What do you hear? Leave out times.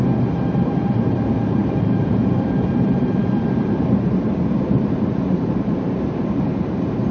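E2-series Shinkansen traction motors whining as the train brakes into a station, heard inside the car.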